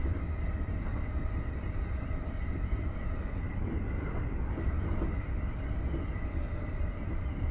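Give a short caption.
JR East E231-series electric commuter train running along the line, heard from inside the front car behind the cab: a steady rumble of wheels on rail with a whine held on one pitch throughout.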